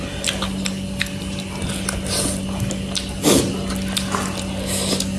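Close-miked chewing of a mouthful of rice and nettle curry, with repeated short wet mouth clicks and smacks. One louder smack comes a little past halfway.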